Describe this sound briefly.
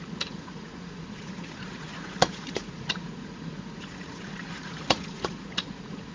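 Hydraulic ram pump cycling.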